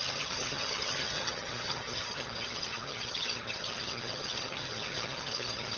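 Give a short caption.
Handheld shower head spraying a steady stream of water into a wet dog's coat in a bathtub, held against the hair to rinse the conditioner out.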